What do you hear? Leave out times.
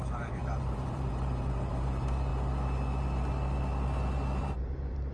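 Lada Niva's four-cylinder engine pulling hard under acceleration up a motorway climb.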